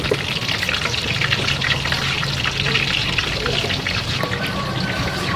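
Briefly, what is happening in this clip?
Steady, even crackling sizzle of food frying in oil.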